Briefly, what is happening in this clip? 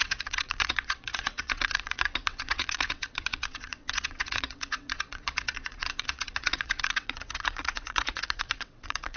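Continuous fast typing on a TADA68 mechanical keyboard with 68 g Outemu Sky tactile switches in a wooden case: a dense run of key clicks and clacks. Part of it is the switches stock, unlubed, and part with them lubed.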